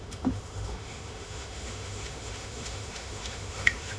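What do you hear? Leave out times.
Wooden spatula stirring and scraping a thick egg-yolk custard in a nonstick pan.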